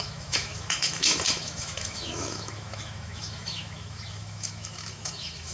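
Tin snips cutting through a trim strip: a quick run of sharp snips and clicks about half a second in, the loudest near a second and a half, then fainter ticks of the blades. A low steady hum runs underneath.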